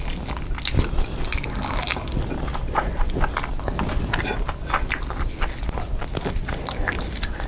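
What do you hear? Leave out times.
Close-miked chewing and biting of a mouthful of biryani rice and chicken, eaten by hand, with many small, quick, wet clicks and smacks of the mouth.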